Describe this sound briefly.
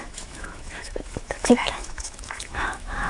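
Wet, sticky clicks and smacks of a glazed braised lamb rib being handled in plastic gloves and lifted to the mouth.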